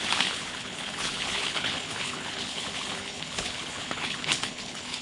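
Rainforest ambience: a steady high hiss with many scattered crackles and clicks, and a few bird calls.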